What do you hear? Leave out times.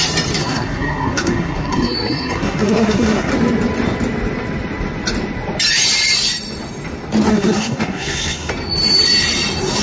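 Indian Railways LHB passenger coaches rolling slowly past, wheels clicking over the rail joints and points.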